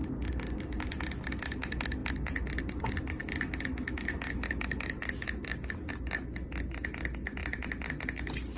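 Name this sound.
glass tapping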